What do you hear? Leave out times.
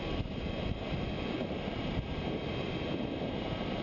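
RC FPV plane's motor and propeller, heard from the camera on board, whining at a steady pitch.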